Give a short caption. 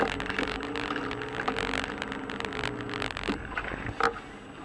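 Car running with a steady hum and scattered clicks and knocks.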